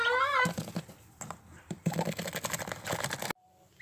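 Nest bedding in a Muscovy duck's nest box rustling and crackling as the nest is disturbed, a dense run of small irregular clicks that stops abruptly about three and a half seconds in.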